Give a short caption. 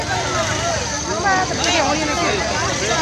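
Several people's voices overlapping over a low steady rumble.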